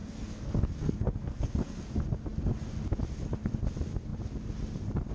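Heavy wind buffeting the microphone on a bass boat running fast through choppy water, with the hull slapping the waves in irregular thumps.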